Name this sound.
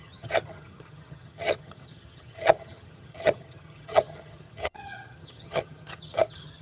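knife chopping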